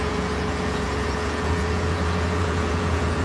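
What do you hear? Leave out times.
Kubota DR472 combine harvester's 72-horsepower diesel engine running steadily.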